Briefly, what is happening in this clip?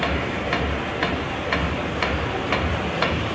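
Shiki PC-4530 flatbed label printing press running.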